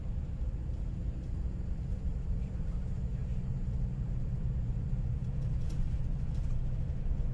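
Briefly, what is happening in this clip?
Steady low engine and road rumble inside a bus cabin, with a few brief rattles.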